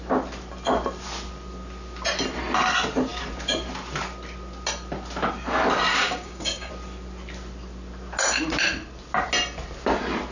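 A metal spoon and cutlery clinking and scraping against ceramic plates as food is dished up, in scattered sharp clinks. The loudest is a quick run of clinks about three-quarters of the way through.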